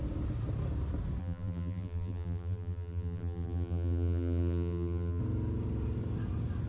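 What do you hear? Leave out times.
Vehicle engine running steadily under way, heard on board with wind and road rush; the engine note rises and falls a little, and a few brief swells of rushing noise come and go.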